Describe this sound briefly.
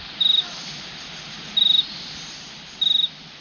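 Tropical rainforest ambience: a steady high hiss of insects.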